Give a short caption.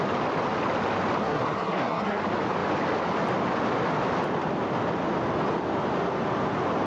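Shallow mountain river rushing over rocks and rapids: a steady, unbroken wash of water noise.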